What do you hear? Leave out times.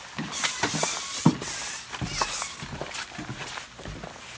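Footsteps and irregular knocks of a person walking across a catamaran's deck, with some rustling between them.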